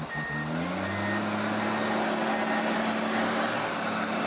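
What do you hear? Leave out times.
Heavy diesel engines of a crawler dozer and a stuck forestry skidder revving up and pulling hard under load.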